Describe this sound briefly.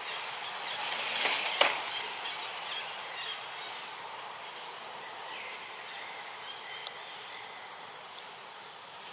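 Outdoor background with a faint hiss and a few brief high calls.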